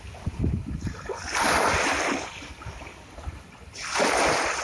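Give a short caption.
Ocean waves washing up on the shore.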